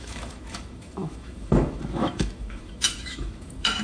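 Ceramic plates and dishes handled on a stone counter: a plate is set down with a sharp knock about two seconds in, then a spoon and serving dishes clink against the plate several times, ringing briefly near the end.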